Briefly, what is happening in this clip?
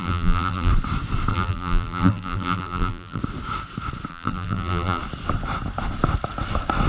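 Footsteps hurrying through a deep layer of dry fallen beech leaves, crunching and rustling at walking pace, with wind buffeting the microphone. A thin steady tone runs underneath.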